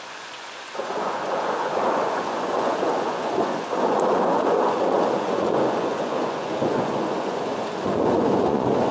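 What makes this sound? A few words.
thunderstorm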